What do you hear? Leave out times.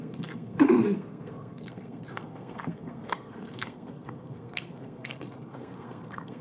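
Two people chewing big mouthfuls of spicy chicken momos, with many short wet mouth clicks and smacks throughout.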